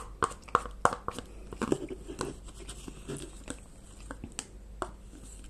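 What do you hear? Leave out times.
Spoon scraping and clicking against the inside of a plastic yogurt tub, close to the microphone.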